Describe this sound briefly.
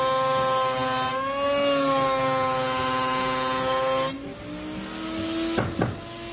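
Table-mounted router spinning a drawer-pull bit as a softwood board is fed across it: a high motor whine with cutting noise, its pitch sagging under the load.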